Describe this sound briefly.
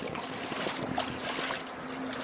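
A motor drones steadily at one pitch in the background.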